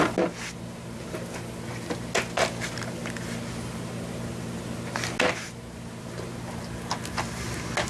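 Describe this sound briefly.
Plastic DVD cases being handled: scattered sharp clicks and taps, several in quick pairs, as cases knock together and are set down on a stack. A faint steady low hum runs underneath.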